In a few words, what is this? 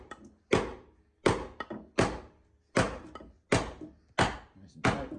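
hammer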